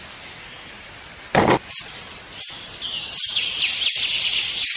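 A small metal toy chain jangling and clinking as it is handled and hooked onto a toy car, with one sharp knock about one and a half seconds in.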